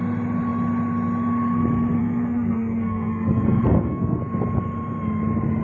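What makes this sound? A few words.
motor grader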